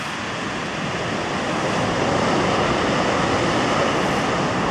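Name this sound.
ocean surf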